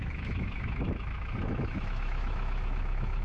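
A Żuk van's engine running steadily while the van is rocked to get it moving, with a few knocks and clunks in the first two seconds.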